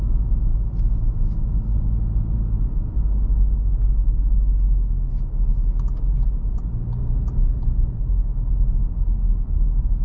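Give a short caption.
A Toyota Fortuner's naturally aspirated 2.7-litre four-cylinder petrol engine and tyres as the SUV drives along: a steady low rumble, with the engine hum rising a few times and a few faint clicks.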